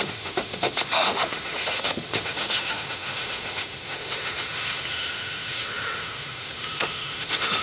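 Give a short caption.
Razor-blade scraper scraping and prying an old rubber roof gasket off a camper's roof seam.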